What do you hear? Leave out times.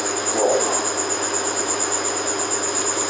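A cricket chirping faintly in a fast, even, high-pitched pulse.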